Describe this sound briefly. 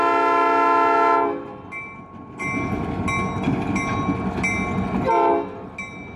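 Nathan Airchime P5 five-chime air horn on an EMD GP38-2 diesel locomotive blowing several blasts.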